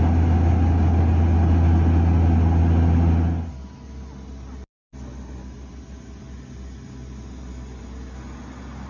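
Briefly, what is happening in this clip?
Seaplane's turboprop engine and propeller droning steadily, heard from inside the cabin, with two brief dropouts.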